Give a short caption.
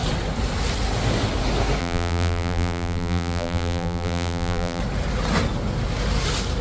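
Wind buffeting the microphone over small waves lapping against a stone seawall, a steady rushing noise with a deep rumble. A few brief knocks.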